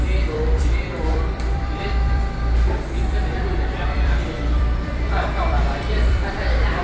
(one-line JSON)
{"title": "Da'an District, Taipei - In the restaurant", "date": "2013-05-10 14:34:00", "description": "In the restaurant, Air conditioning noise, Sony PCM D50 + Soundman OKM II", "latitude": "25.02", "longitude": "121.53", "altitude": "18", "timezone": "Asia/Taipei"}